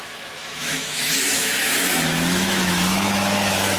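Off-road 4x4's engine revving hard under full throttle as it climbs a steep dirt bank. The revs rise about a second in and hold high, then drop briefly just before the end and pick up again.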